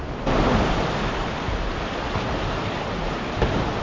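Steady rush of fast-flowing water, starting abruptly about half a second in.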